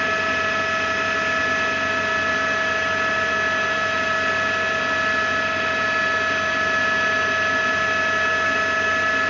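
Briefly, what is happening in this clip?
Steady whine of a helicopter's turbine engine: several fixed high tones over an even hiss.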